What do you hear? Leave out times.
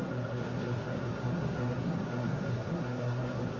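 Steady machine hum of a motor running without load, with soft rubbing as a laminated panel is slid across a steel saw table.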